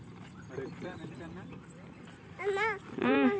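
A young child's high-pitched voice: two short wordless calls about two and a half seconds in, the second louder than the first.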